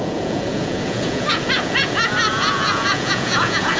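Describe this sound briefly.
River water rushing steadily and loudly.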